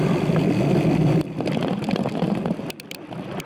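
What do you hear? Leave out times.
Mountain bike riding on a wet lane: wind rushing over a handlebar-mounted action camera's microphone, mixed with tyre and rolling noise on wet asphalt.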